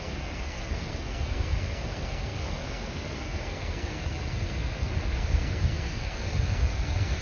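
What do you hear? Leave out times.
Wind buffeting the microphone in uneven gusts, a low rumble that swells and eases, over a steady rushing hiss of open-air mountain ambience.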